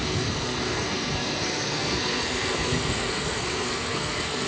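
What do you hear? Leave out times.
PE pipe extrusion line running, a steady mechanical drone and hiss from its motors and pumps with a faint high whine.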